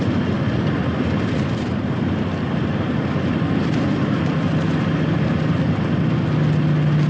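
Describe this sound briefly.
Lorry's diesel engine running while under way, heard with steady road and tyre noise. The engine note changes pitch a few times as its speed changes.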